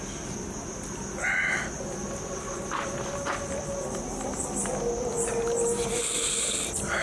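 Insects drone steadily at a high pitch, with a few short slurps as a man sips hot peppery chicken rasam from a steel tumbler.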